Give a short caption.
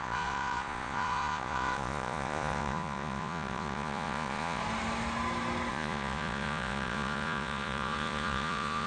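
A tuned 3.0-litre six-cylinder diesel car accelerating hard, heard from inside the cabin.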